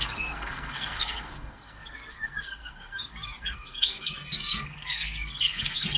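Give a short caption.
Small aviary finches chirping and tweeting, many short high calls overlapping.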